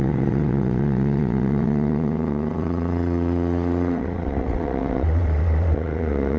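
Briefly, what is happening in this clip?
Alfa Romeo Giulia Quadrifoglio's twin-turbo V6 exhaust heard close up while driving.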